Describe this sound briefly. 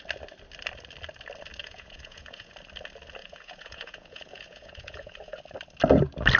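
Underwater sound from a submerged camera: muffled water gurgling.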